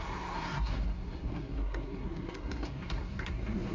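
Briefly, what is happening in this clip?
5-ton electric forklift truck driving across a warehouse floor, heard from inside its cab: a steady low rumble with rattles.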